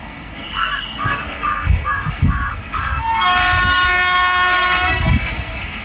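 Electric locomotive (Indian Railways WAP-4) sounding its horn in one long blast of about two seconds as it approaches. After that a low rumble of the oncoming train grows loud near the end.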